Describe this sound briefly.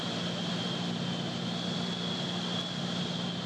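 Cabin noise of a Beechcraft A36 Bonanza on final approach: the six-cylinder engine and propeller drone steadily.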